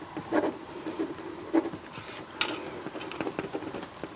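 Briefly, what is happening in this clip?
Pens scratching across paper on a desk as two people write, an irregular run of small scratches and taps.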